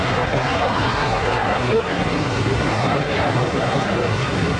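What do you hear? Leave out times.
A tow truck's engine running steadily under overlapping voices and street noise.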